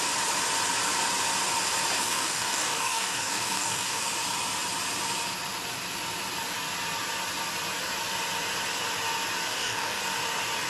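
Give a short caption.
Band sawmill running with a steady mechanical hiss and a faint whine, while a log is set on its carriage.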